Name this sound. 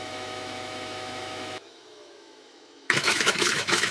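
coffee machine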